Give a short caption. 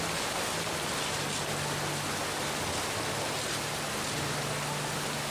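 Steady rain falling, an even hiss of water with no break.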